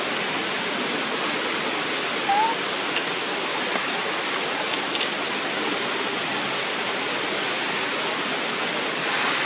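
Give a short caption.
Steady hiss of outdoor ambience.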